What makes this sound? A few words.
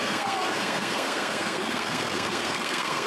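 ambience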